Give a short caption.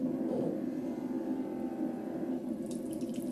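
Keurig K40 single-cup brewer running a brew cycle.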